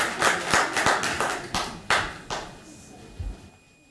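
Audience applause in a meeting room, thinning out to a few last claps and dying away about two and a half seconds in. A single low thump follows near the end.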